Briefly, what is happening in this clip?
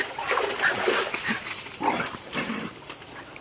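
Two dogs play-fighting.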